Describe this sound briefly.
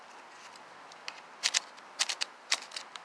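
Knife blade scraped hard along the small ferrocerium fire-starter rod of an Ozark Trail 6-in-1 multitool.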